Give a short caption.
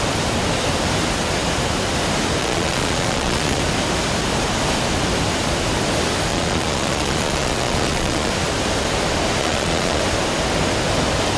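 Water rushing in a steady, unbroken noise, typical of floodwater or a torrent after heavy rain.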